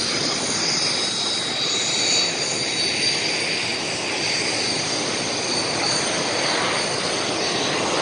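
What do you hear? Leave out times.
Jet engines of Canadair CT-114 Tutor aircraft running on the ground while taxiing: a loud, steady high-pitched turbine whine over a rushing noise.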